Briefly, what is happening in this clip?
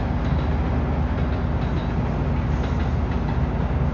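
Mitsubishi Fuso Aerostar city bus's diesel engine idling, heard from inside the passenger cabin as a steady low hum while the bus stands at the stop.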